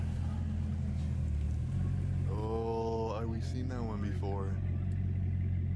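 Car engine and road drone heard from inside the cabin while driving slowly, a steady low hum that shifts in pitch about two seconds in. Voices sound briefly over it in the middle.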